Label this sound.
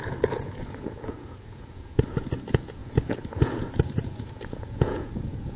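paintball marker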